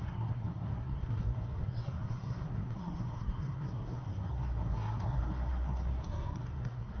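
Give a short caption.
A 1986 Ford LTL 9000's Caterpillar diesel engine running under way, heard from inside the cab as a steady low drone.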